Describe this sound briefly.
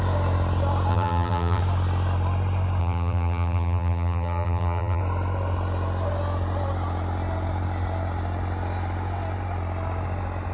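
New Holland 5620 diesel tractor engine running steadily under load while pulling a fully opened 20-disc harrow through tilled soil. The drone is steady and fades slightly as the tractor draws away.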